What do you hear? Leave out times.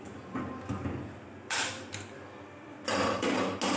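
Lumps of hot charcoal set down one by one into a foil cup on marinated chicken, for smoking it: a series of knocks and clacks.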